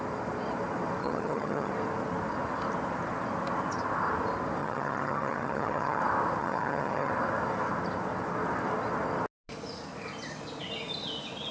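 Steady outdoor background rumble that swells in the middle, with a few faint high bird chirps over it. A brief dropout near the end gives way to a quieter recording with small birds twittering.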